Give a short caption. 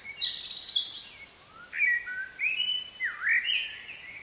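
Birds chirping and calling in quick runs of short notes that rise and fall in pitch.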